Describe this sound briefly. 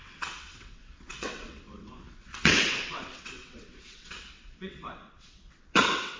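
Pickleball rally: a hard paddle striking a hollow plastic ball, with the ball bouncing on the court, gives sharp pops at irregular intervals, some of them loud. Voices come in between the hits.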